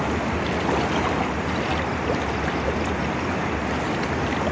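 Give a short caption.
Flowing river water, a steady even rushing.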